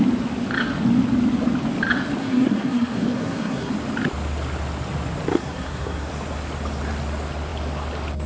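Rainforest ambience: a steady rushing background with a few short animal calls in the first half. A low hum comes in about halfway.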